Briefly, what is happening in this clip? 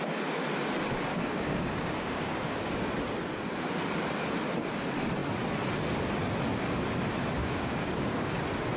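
Whitewater rapids rushing, heard close up from a canoe in the current.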